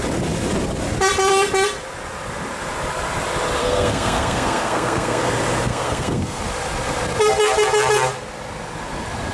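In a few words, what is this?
truck horn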